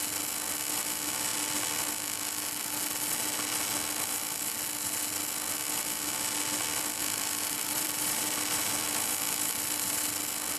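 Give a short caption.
Welding arc of an HK-11W automatic pipe welding machine burning continuously: an even, unbroken hiss with a steady hum underneath.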